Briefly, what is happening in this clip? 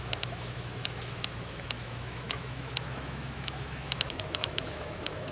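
Birds chirping over a steady background hiss from a shallow stream, with scattered sharp clicks.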